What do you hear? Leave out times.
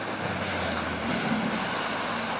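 Star military truck's diesel engine working hard as the truck ploughs through a deep mud-filled rut, running steadily under load.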